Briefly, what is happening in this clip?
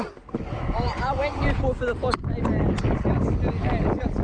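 Wind buffeting a camera microphone, with scooter wheels rolling on concrete and scattered sharp knocks from riding, and voices at times.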